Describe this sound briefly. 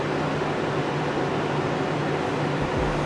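Steady fan-like whirring air noise with a low, even hum underneath.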